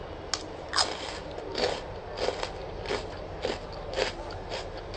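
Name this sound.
chewing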